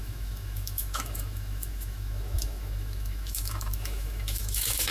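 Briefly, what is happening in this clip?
Packaging being handled while unboxing a drone: paper and plastic tearing and crinkling in irregular bursts, with small sharp clicks and knocks, over a steady low hum.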